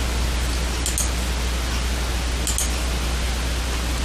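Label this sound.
mouse click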